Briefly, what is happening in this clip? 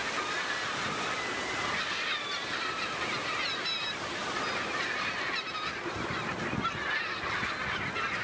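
A dense chorus of many seabirds calling at once, short cries overlapping without a break, over a faint wash of surf.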